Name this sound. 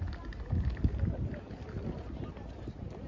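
wind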